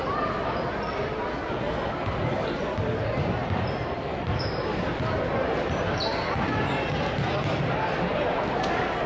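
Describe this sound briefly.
Basketball bouncing on a hardwood gym floor, with a few short high sneaker squeaks over the steady chatter of voices in the gym.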